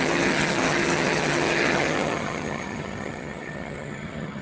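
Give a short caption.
A train passing at speed.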